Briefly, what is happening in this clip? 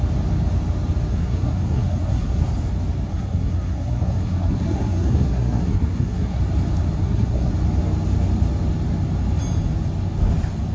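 Volvo B7RLE bus's D7C diesel engine under way, heard from inside the rear saloon: a loud, steady low drone with a blown exhaust.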